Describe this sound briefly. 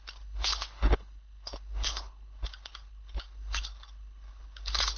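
Computer keyboard keystrokes in scattered single taps and short runs.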